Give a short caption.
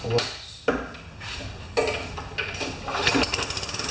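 Tecumseh single-cylinder four-stroke lawn mower engine, just fitted to the mower, on its first test run.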